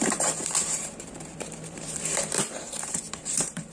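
Rustling and crackling of a mailed parcel's packaging being opened, with irregular sharp crinkles and taps, over a faint steady low hum.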